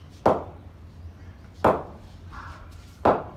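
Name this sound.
cricket bat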